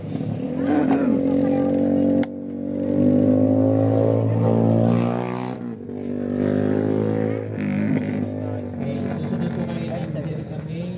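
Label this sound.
engine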